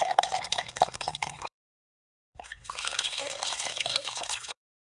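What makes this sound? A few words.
pouring water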